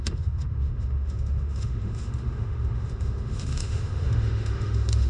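A steady low rumble, with a few sharp clicks just after the start and near the end and faint crackling between, as an adhesive Velcro strip is pressed by hand along the edge of a van's headliner.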